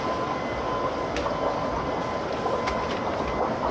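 Steady background noise with a faint, constant high whine running through it and a few faint ticks.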